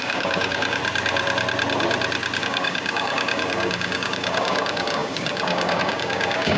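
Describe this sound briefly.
Handheld cordless winch running steadily, its small motor and gears whirring as it pays out rope to lower a boat down a ramp.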